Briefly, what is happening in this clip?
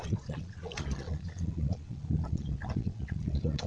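Water sloshing and lapping unevenly, with scattered small knocks and clicks. It swells louder a few times.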